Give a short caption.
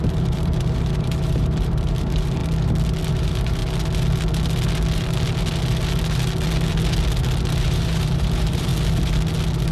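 Steady road and engine drone inside a car cruising at highway speed.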